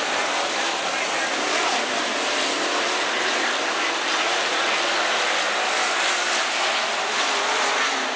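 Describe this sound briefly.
A pack of IMCA Sport Mod V8 race cars running at speed on a dirt oval, their engine notes rising and falling as they race past and through the turns.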